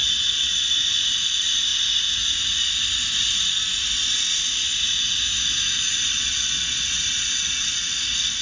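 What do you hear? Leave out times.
Zip line trolley pulleys running along the steel cable in a steady high whine, with wind rushing over the microphone.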